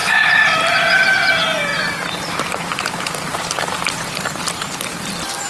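An animal call lasting about two seconds, falling slightly in pitch at the end, followed by scattered light clicks.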